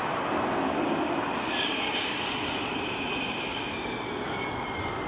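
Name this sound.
metro train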